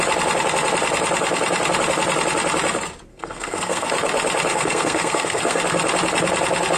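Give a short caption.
Janome 813 sewing machine running steadily as it stitches zigzag machine embroidery.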